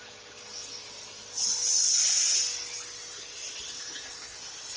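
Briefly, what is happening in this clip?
Hoover vacuum cleaner running with its hose and wand attachment, sucking up bird-cage litter: a steady motor hum and hiss.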